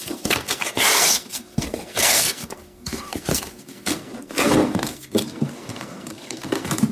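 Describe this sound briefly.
Cardboard shipping case being opened and lifted off a stack of shrink-wrapped trading-card boxes: cardboard scraping and rubbing.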